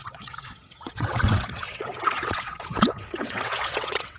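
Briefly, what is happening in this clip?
Irregular splashing and sloshing of shallow water and wet sand underfoot on a tidal flat, with scattered sharp clicks.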